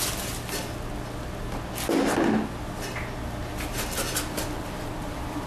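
Dry whole hop cones pouring from a plastic tub into a nylon mesh bag in a stainless brew kettle, a soft rustling, with two sharp clatters a little over one and a half seconds in.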